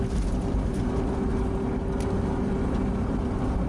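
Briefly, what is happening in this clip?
Opel Blazer cruising at highway speed, heard from inside the cabin: a steady engine and drivetrain drone mixed with tyre and wind noise.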